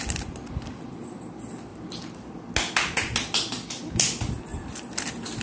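Plastic 3x3 Rubik's cube being turned by hand: quick clicks of the layers snapping round, a short run right at the start and a faster flurry of turns about three seconds in.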